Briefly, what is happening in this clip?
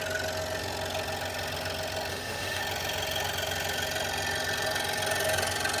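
Scroll saw running steadily, its blade stroking up and down as it cuts a curve in a thin wooden board fed slowly by hand.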